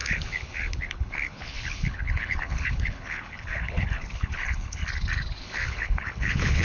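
Mallard ducks calling, a rapid run of short quacks at about three a second.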